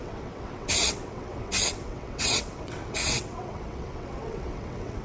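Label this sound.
spray can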